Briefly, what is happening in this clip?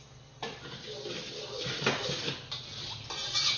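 Metal ladle knocking and scraping against a steel wok while swirling oil: a few sharp separate clinks.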